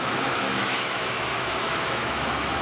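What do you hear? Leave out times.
Steady road traffic noise from passing vehicles, with a few swells as some pass closer.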